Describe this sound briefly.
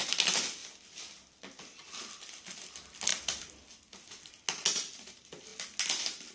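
Shiny metallic gift-wrapping paper crinkling and tearing as it is pulled off a cardboard box, in irregular rustling bursts.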